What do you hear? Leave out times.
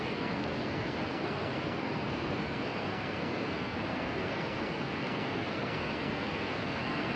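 A river in flood, overflowing its banks: a steady, even rush of fast-moving floodwater.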